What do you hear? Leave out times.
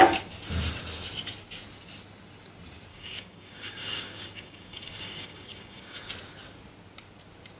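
Wooden replica gun parts being handled and fitted by hand.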